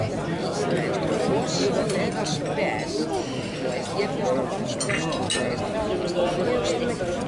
neoscenes: reception after funeral
reception at Hotel Saga after Helga's funeral, Rekjavik, Iceland, 03.July.2008